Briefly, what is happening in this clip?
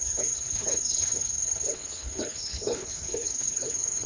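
Crickets chirping in a steady high-pitched chorus.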